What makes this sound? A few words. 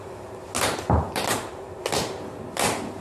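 hand clap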